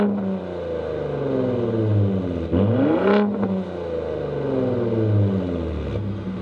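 Stock Gen 3 Ford Raptor's 3.5-litre twin-turbo EcoBoost V6, through its equal-length trombone exhaust set to Baja mode, revved twice from idle. Each rev peaks quickly, at the very start and again about three and a half seconds in, then falls slowly back to idle.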